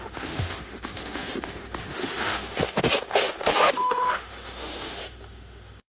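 Rustling and scraping of fabric close to the microphone, with scattered clicks, loudest in the middle, and a brief steady tone about four seconds in; it cuts off suddenly near the end.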